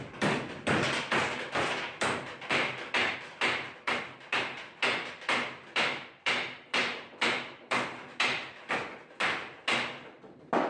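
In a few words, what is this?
ceiling demolition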